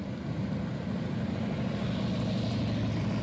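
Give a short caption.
A long procession of large touring motorcycles riding past one after another, their engines giving a steady, loud, overlapping drone.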